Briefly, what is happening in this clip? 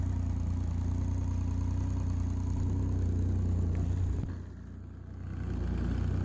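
Outboard motor idling steadily with its cowling off, cooled from a garden hose.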